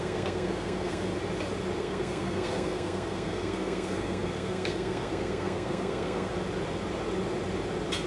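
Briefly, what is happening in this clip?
Commercial gas wok burner running with a steady rush under oil frying in the wok.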